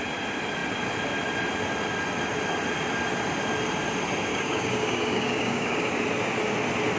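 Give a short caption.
KTM Komuter electric train pulling into the platform: its motors whine in several steady tones that slide down in pitch as it slows to a stop.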